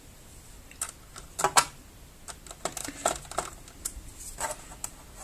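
Small screwdriver backing a screw out of a laptop's plastic base panel: faint, irregular clicks and light scrapes of the tool turning in the screw head.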